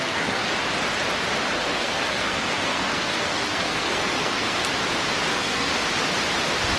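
Steady outdoor rushing noise, even throughout, with no distinct events.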